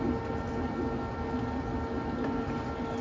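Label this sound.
motor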